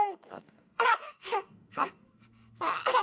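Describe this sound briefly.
Baby laughing and babbling in a string of short, high-pitched vocal bursts.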